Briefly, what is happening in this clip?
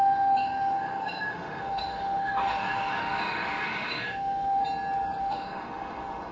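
G-scale GP38 model diesel locomotive's onboard RailPro sound unit playing a multi-tone diesel air horn.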